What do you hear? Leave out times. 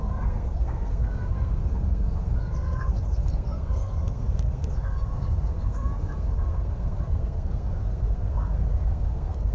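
Waterfowl calling across a lake in many short repeated calls, some rising in pitch, with small birds chirping high above and a steady low rumble beneath.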